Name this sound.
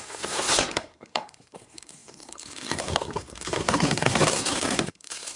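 plastic packaging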